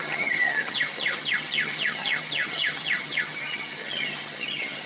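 A songbird singing: a few slurred whistled notes, then a quick run of about ten sharp down-sweeping notes at about four a second, then a few softer chirps.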